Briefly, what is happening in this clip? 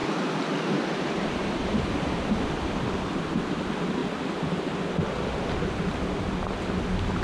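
Water cascading over a small dam in a steady rushing roar.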